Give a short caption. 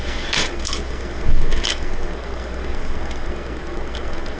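Costume jewelry being picked through and untangled by hand.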